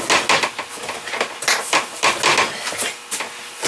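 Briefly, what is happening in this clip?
Floating vinyl floor planks knocking and clicking against each other and the floor as they are handled and worked into place.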